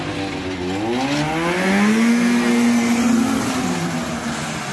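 1994 Ski-Doo Safari L snowmobile's two-stroke engine revving as it is ridden on asphalt: the pitch climbs from about a second in, holds high for a second or so, then drops back toward the end.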